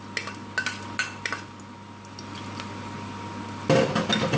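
Chopped garlic sizzling gently in hot ghee in a non-stick frying pan, with a few light clicks in the first second and a half. About four seconds in, a metal ladle starts stirring the garlic and the sizzle and scraping get louder.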